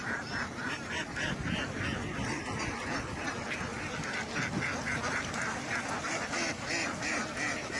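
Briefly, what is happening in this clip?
A large flock of domestic ducks quacking continuously, many calls overlapping into a dense chatter.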